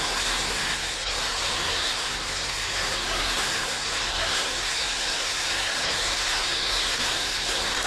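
A corded reciprocating saw driving a file back and forth inside a square steel tube, running steadily as the file grinds down the tube's internal welded seam.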